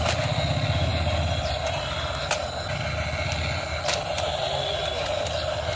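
Remote-control toy excavator running, a steady low engine-like drone with a few sharp clicks.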